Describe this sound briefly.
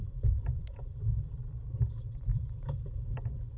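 Small open fishing boat on a choppy sea: a steady low rumble of wind and water against the hull, with frequent short knocks and splashes as a fish is brought alongside and the handline is worked.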